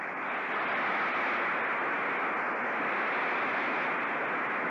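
Large audience applauding steadily, dull and muffled as on an old recording.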